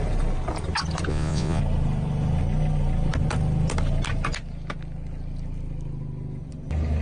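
A car's engine runs at low speed while its tyre rolls over and crushes small plastic objects. Sharp pops and cracks come twice about a second in and four times in quick succession a little past the middle, then only the engine hum is heard.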